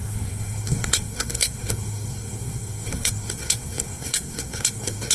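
A cigarette lighter flicked again and again, about eight sharp, irregularly spaced clicks, without catching a flame. A steady low hum runs underneath.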